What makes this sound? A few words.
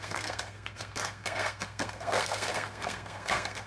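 paper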